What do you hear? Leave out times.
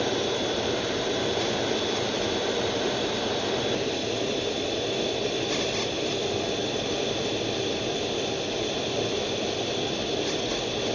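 F/A-18 jet engines running steadily on a carrier deck: a constant rushing roar with a thin high-pitched turbine whine over it.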